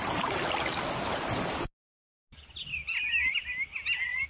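A steady hiss of outdoor background noise that cuts off suddenly about two seconds in. After a short silence a bird calls in a quick series of short chirps that slide up and down in pitch.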